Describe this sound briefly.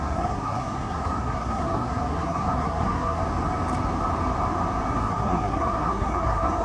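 EF81 electric locomotive hauling a 205 series electric train set, rolling along track and drawing nearer, its steady rumble growing gradually louder.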